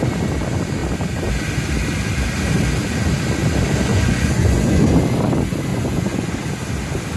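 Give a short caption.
Wind buffeting the microphone and the steady running noise of a jet carousel, heard from inside one of its circling plane gondolas.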